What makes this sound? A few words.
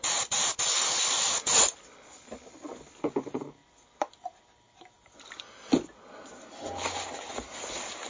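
airbrush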